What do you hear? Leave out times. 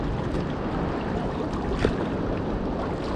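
Shallow seawater sloshing and splashing right at the microphone, with irregular small splashes throughout.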